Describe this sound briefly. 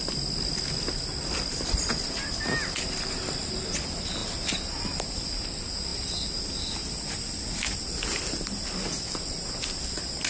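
Insects outdoors hold two steady high tones, faint, throughout. Over them come soft, irregular footsteps going down outdoor stairs.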